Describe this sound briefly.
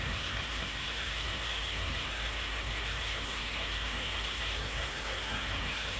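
NSWGR 32 class steam locomotive standing with steam hissing steadily from its safety valves.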